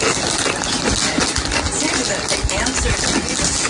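A person chewing crunchy tortilla chips with the mouth closed: a run of irregular quick crunches and mouth clicks, with a faint voice underneath.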